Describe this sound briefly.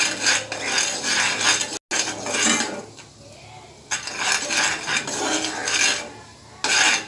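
A metal spoon stirring milk in a saucepan, clinking and scraping against the pan in bursts with short pauses.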